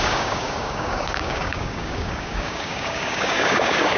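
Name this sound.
waves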